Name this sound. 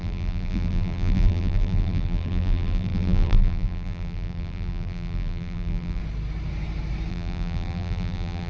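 car interior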